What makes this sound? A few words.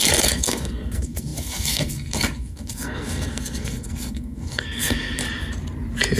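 booster pack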